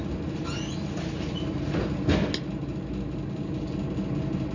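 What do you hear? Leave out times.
City bus heard from the passenger cabin, its engine running at a stop.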